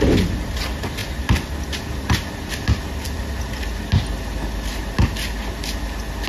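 A basketball bouncing on a concrete driveway: seven single, sharp bounces at uneven intervals, about one a second.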